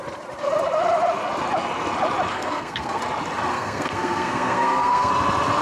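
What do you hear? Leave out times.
Sur-Ron X electric dirt bike riding: its motor and drive whine, rising and falling in pitch with speed over rushing wind and tyre noise.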